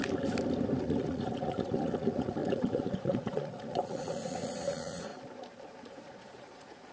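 Muffled water noise on an underwater camera: uneven rumbling and sloshing with small crackles, with a brief hiss about four seconds in. It drops to a faint steady wash about five seconds in.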